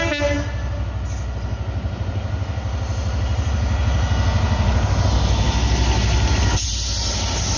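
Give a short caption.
A train passing through a station.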